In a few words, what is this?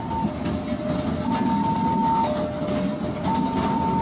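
level crossing alarm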